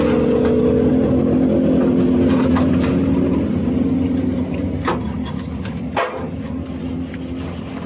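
An engine running steadily nearby, slowly fading over the second half, with two sharp knocks about five and six seconds in.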